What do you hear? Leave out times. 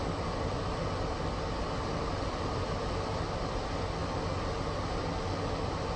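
Cessna 208 Caravan's Pratt & Whitney PT6A turboprop and propeller droning steadily, heard from inside the cockpit on approach to the runway.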